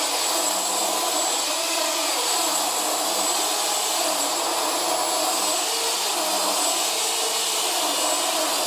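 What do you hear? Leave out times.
1000Kv brushless motors of a homemade quadcopter, driven by BLHeli ESCs, running as a steady high whine, their pitch rising and falling several times as the throttle is worked.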